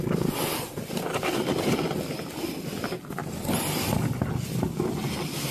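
Tortoiseshell cat purring faintly, close to the microphone.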